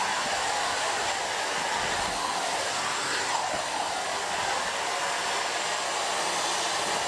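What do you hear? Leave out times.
Vacuum cleaner running, its floor head pushed over a tiled hard floor: a steady rush of suction air.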